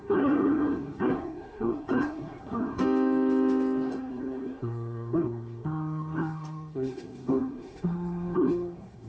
Wipperfürth, Marktplatz - teenage jazz band probe / rehearsal